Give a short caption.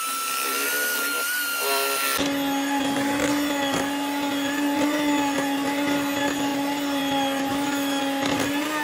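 Electric hand mixer running, its beaters whipping thick cake batter in a glass bowl.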